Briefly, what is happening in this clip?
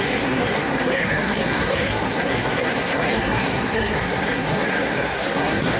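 Steady running and trickling water from a large aquarium's circulation and overflow.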